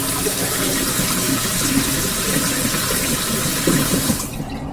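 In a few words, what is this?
running water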